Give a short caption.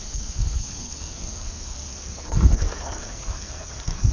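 Paddling an aluminum canoe on a calm river: paddle strokes swishing through the water, with irregular low thumps and rumbles from the strokes, the hull and wind on the microphone, over a steady high-pitched buzz.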